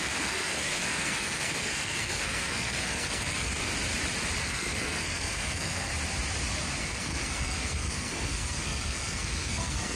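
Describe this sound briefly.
Many jets of a large plaza fountain splashing into their pool, a steady rush of falling water that gradually fades.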